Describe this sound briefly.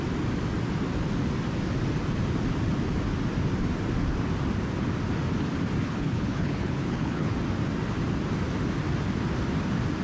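Fast-flowing mountain river rushing steadily, a continuous even roar of water.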